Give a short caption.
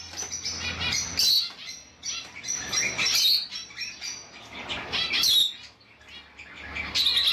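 Lovebirds chirping: a fast, almost unbroken run of sharp, high calls.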